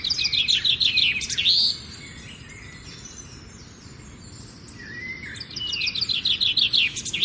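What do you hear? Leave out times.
Small songbirds singing.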